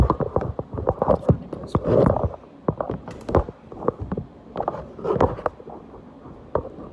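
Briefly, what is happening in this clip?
Handling noise from a phone camera being moved and set down: irregular knocks and clicks, with cloth rubbing close against the microphone.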